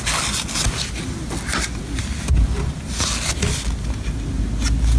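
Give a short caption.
1990 Fleer basketball wax packs being handled and torn open, with the cards shuffled through. Scattered, irregular crinkling and tearing of the wrapper paper.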